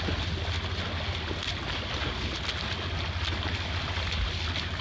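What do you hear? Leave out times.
A freestyle swimmer's arm strokes splashing close beside a kayak, with water slapping the hull.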